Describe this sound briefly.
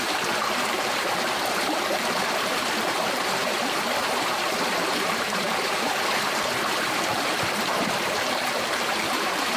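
A shallow rocky stream runs steadily over stones.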